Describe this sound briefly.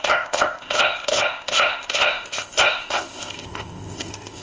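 Chef's knife slicing an onion on a wooden cutting board.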